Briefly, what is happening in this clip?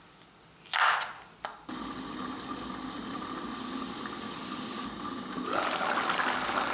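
A knife chopping shallots on a wooden board.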